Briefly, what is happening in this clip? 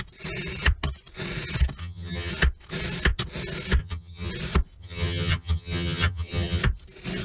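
Kinetic sand being cut.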